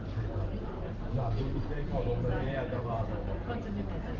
langenfeld, stadtgalerie, cafe
project: : resonanzen - neanderland - social ambiences/ listen to the people - in & outdoor nearfield recordings
19 April 2008, 10:45